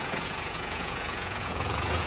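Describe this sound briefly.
Mahindra Arjun Novo 605 DI-i tractor's diesel engine running steadily with a deep hum as the tractor drives, heard from the driver's seat.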